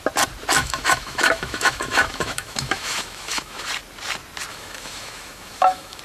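Steel blade scraping the face of a split wooden plank, a rapid run of short scraping strokes for about three seconds, then a few sparser ones and a single sharp knock near the end.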